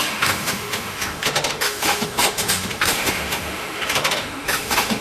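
Automatic turntable pad printing machine running: its pneumatic cylinders and silicone pad head moving, with a fast, irregular run of mechanical clicks and knocks.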